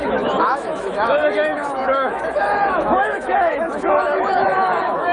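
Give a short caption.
Crowd of spectators chattering, many voices talking over one another at once with no single clear speaker.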